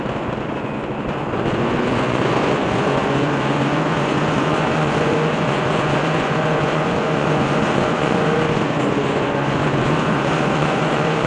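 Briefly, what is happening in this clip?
Motorcycle engine running under way, its pitch shifting up and down a few times with throttle and gear changes.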